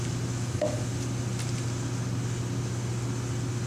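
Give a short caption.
Plastic pouring cups of soap batter knocking during pouring: three short knocks.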